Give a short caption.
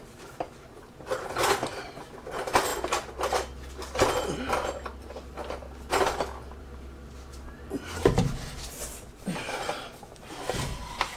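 Irregular metallic clanks, knocks and scraping as a heavy Tremec TKO 600 transmission is manhandled up under a car toward its transmission tunnel.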